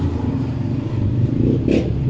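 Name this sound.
vehicle engine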